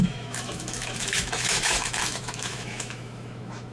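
Foil trading-card pack wrapper crinkling and rustling as the pack is opened and the cards are slid out, loudest in the middle and stopping about three seconds in. A single dull knock comes right at the start.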